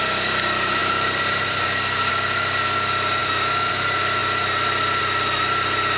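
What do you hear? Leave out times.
2007 Honda ST1300's V4 engine starting and settling into a steady idle.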